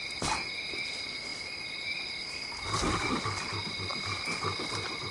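Crickets trilling steadily at night, a high continuous chirring with a pulsing chirp above it. A single sharp click comes about half a second in, and a short rustle about two and a half seconds in.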